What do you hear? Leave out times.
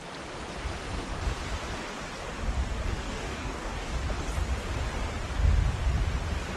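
Steady hiss of wind and shallow surf.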